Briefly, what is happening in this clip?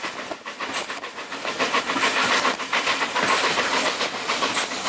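Heritage railway carriage running along the track, heard from on board: a steady rumble with wheels clicking over the rail joints.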